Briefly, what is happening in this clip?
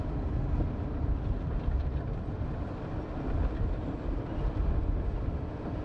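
Komatsu D65EX crawler bulldozer's diesel engine running steadily under load, with the clatter of its steel tracks as it pushes earth.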